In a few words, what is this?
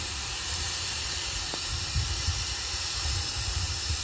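diesel locomotive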